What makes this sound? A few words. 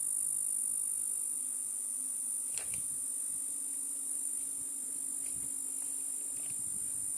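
hum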